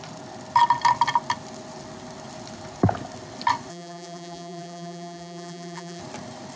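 Butter sizzling gently in a nonstick pot over a faint steady hum. About a second in, a short clatter comes as sliced onions are dropped into the hot butter. A sharp knock about three seconds in is followed by a smaller one.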